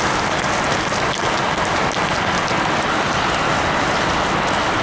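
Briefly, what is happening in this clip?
A fork stirring flour and liquid into batter in an enamel bowl, with scattered light clicks of metal on enamel over a steady background hiss.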